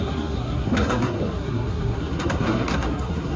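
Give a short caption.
Loud steady rumble of a busy street-food kitchen, with a few short scrapes and clinks as cheese is grated over an omelette sandwich on a flat iron griddle and a metal spatula works the pan.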